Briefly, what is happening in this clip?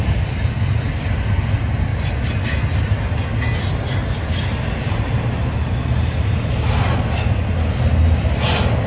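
Double-stack container freight train rolling past close by: a steady low rumble of wheels on rail.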